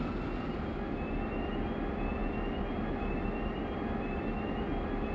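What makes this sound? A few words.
diesel locomotive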